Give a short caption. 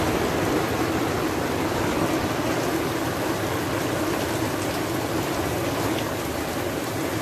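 Heavy rain falling steadily in a downpour onto a garden's gravel, paving and lawn.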